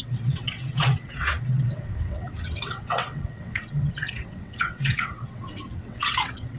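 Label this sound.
dripping water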